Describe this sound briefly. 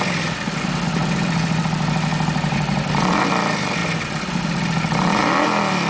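Harley-Davidson XR1200's air-cooled 1200 cc V-twin running through a D&D aftermarket exhaust.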